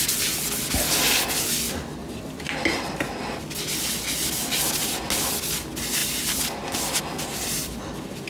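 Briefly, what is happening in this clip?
Paper towel rubbed by hand over the inside of a brown mallee burl bowl, in repeated wiping strokes with short pauses.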